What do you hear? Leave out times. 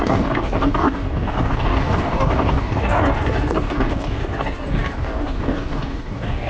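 Wind buffeting the microphone of a camera riding on a mountain bike descending a rough dirt trail, with tyres running over loose rocky ground and the bike giving frequent clicks and knocks over the bumps.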